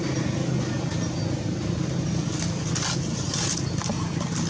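A steady low motor hum, with dry leaves crackling and rustling under a macaque's footsteps in the second half.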